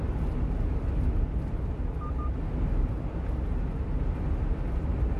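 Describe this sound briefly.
Steady low rumble of engine and road noise inside the cab of a one-ton truck cruising on an expressway.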